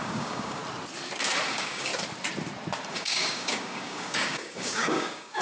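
Inline skate wheels and frames clacking over a tiled floor: a run of sharp knocks about every half second, after a second of wind noise on the microphone.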